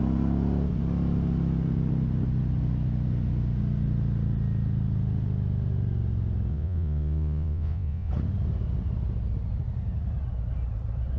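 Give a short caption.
Motorcycle engine running under way, with wind noise on the microphone.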